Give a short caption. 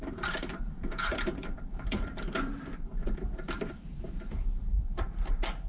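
Irregular metallic clicks and clinks of a hand tool and steel fittings while a pannier rail is bolted onto a motorcycle frame.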